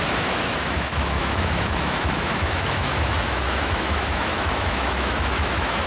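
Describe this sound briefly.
Heavy rain pouring onto a flooded street: a dense, steady hiss.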